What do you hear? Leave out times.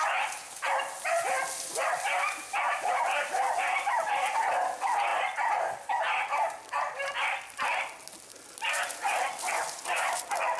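Rabbit beagles giving tongue on a running rabbit: rapid, overlapping barks and bays that go on almost without a break.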